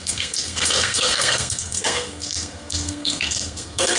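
Whole bay leaves sizzling in hot oil in a kadhai, a steady frying hiss broken by irregular little crackles and pops.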